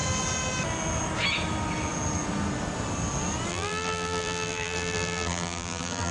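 Electric motor and propeller of a home-built radio-controlled foam plane (a 60%-scale FT Explorer) whining in flight. The pitch drops about half a second in, climbs smoothly around three seconds in and falls again near the end as the throttle is worked. Two brief high chirps come about one and four seconds in.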